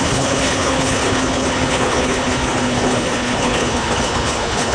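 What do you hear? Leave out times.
Honda NSR two-stroke motorcycle engine under way, its note climbing slowly with speed and dropping sharply at each of four upshifts.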